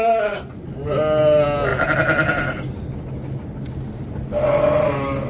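Sheep bleating three times: a short bleat at the start, a long one about half a second in that turns quavering in its second half, and another near the end, over a steady low hum.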